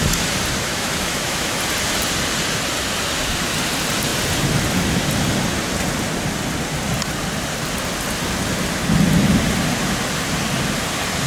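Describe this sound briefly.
Heavy rain pouring steadily during a severe thunderstorm, with thunder.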